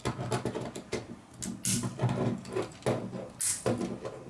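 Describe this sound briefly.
K'nex plastic rods and connectors being handled and snapped together: irregular clicks and short rattles, with a few sharper, louder snaps.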